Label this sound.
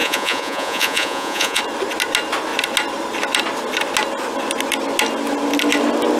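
wrench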